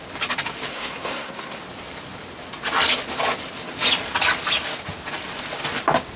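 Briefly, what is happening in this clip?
Nylon pop-up tent fabric rustling and crinkling in short, irregular bursts as it is handled.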